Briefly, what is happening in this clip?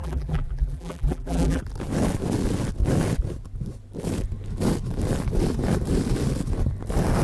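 A microphone's mesh grille being scratched and scraped close up with a thin stick and the fingertips, in quick irregular strokes with small clicks and rustles.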